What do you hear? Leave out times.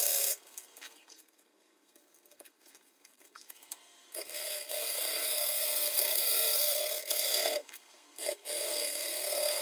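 Half-inch bowl gouge with a 40/40 grind cutting wet, green black walnut on a spinning lathe, a steady scraping hiss of shavings coming off.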